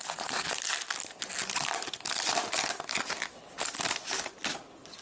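Foil wrapper of a trading card pack being opened and crinkled by hand: irregular bursts of crackly rustling that die down near the end.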